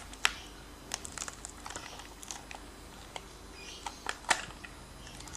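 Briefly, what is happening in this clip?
A hobby knife blade and fingernails picking and scraping at the sealed flap of a small cardboard toy-car box: scattered light clicks and scratches.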